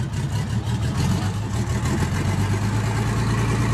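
Truck's diesel engine running, its steady low hum rising in level about a second in and holding there, as if revved slightly above idle.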